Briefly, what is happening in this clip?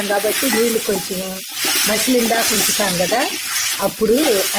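Chopped tomatoes and green chillies sizzling in hot oil in a steel kadai as a wooden spatula stirs them, the hiss swelling with each stroke.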